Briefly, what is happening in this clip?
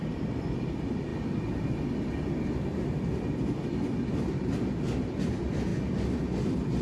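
Indian Railways LHB passenger coaches rolling past along a platform: a loud, steady rumble of wheels on rail.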